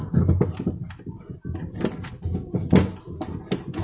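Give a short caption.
Irregular plastic clicks, knocks and rubbing as the parts of an LG washing machine's drain valve, the rubber valve and its spring, are pushed back into the drain outlet by hand.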